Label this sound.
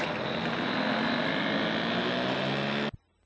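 traffic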